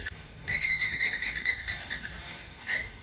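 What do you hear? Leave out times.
Male common blackbird singing.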